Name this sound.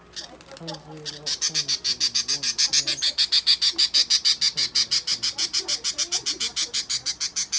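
budgerigar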